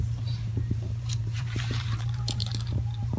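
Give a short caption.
Cat biting and chewing blades of cat grass: a run of irregular small crunches and clicks as it tugs at the grass. A steady low hum lies underneath.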